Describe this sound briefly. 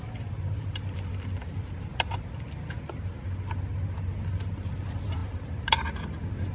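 Steel scraper and pick scraping blistered paint off a metal saw blade guard: irregular scrapes and sharp metal-on-metal clicks as the coating lifts, over a low steady hum.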